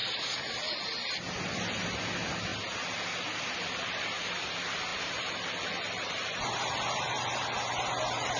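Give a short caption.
Rushing hiss of high-pressure water jets from fire hoses spraying into a burning building.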